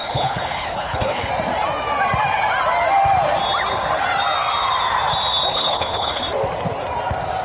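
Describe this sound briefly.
Volleyball play in a large indoor sports dome: many players and spectators calling out and chattering at once, with volleyballs being struck and bouncing on the courts and short high squeaks scattered throughout.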